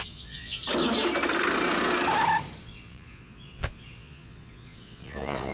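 An engine-starting sound for a toy tractor: a rattling stretch of about a second and a half, led in by a quick rising whistle. Later there is a single sharp click and a softer stretch of rattling noise.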